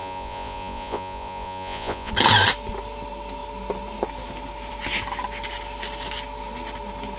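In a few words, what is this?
mechanical click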